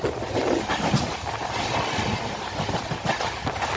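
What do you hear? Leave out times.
Moving passenger train heard from an open coach door.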